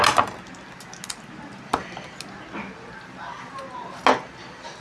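Kitchen knife knocking and tapping on the cutting surface while cutting up raw chicken legs: a few sharp knocks, the loudest just after the start and about four seconds in.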